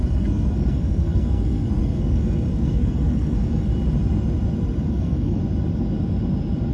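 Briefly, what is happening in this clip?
Cabin noise of a Boeing 737-700 landing: steady engine and airflow rush with faint engine tones.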